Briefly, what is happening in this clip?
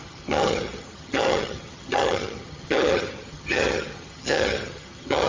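A man breathing hard and rhythmically while doing push-ups.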